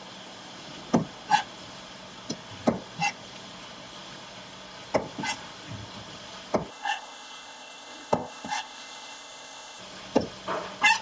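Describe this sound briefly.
Knife chopping through fish on a plastic cutting board.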